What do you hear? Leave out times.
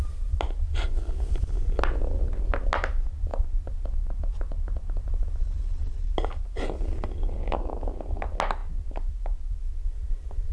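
Coloured balls running down a wooden marble-run track, with irregular clusters of quick clicks and clacks as they knock along the wood. A steady low hum runs underneath.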